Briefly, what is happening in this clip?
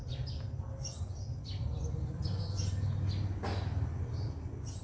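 Cats meowing several times.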